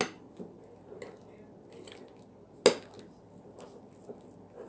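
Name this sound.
utensil and bowl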